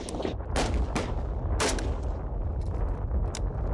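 AK-pattern assault rifle fired in single shots: about five sharp cracks at irregular intervals, the loudest right at the start, with a steady low rumble underneath.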